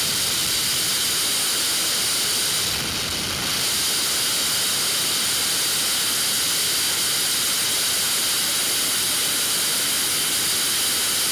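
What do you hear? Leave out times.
Flexwing microlight's engine and propeller droning steadily and loudly in flight, mixed with heavy wind noise on an onboard microphone.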